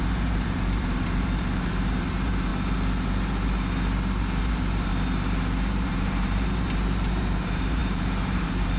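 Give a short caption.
International tractor's diesel engine running steadily while it pulls a Vermeer round baler.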